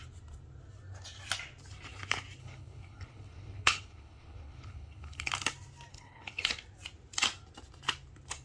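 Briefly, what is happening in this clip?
Vinyl stickers being peeled from their backing paper and pressed by hand onto a MacBook Air's aluminium lid: irregular crackles, ticks and small taps, over a steady low hum.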